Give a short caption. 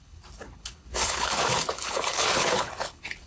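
Plastic packaging (a poly mailer and a small zip-lock bag) crinkling as it is handled.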